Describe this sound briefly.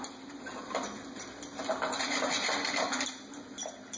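A dog nosing and pushing a layered plastic treat puzzle toy around, making irregular plastic clicks and knocks as the pieces shift.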